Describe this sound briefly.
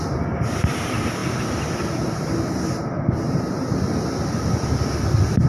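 Heavy FAW tractor unit's diesel engine idling: a steady rumble.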